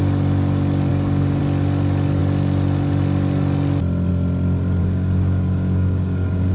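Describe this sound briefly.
Honda Supra 125 motorcycle engine, converted to drive a small boat, running steadily at high revs under way. Its tone changes abruptly a few times but never rises or falls in pitch.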